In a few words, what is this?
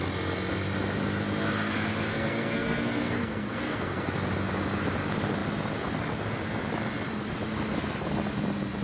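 motorcycle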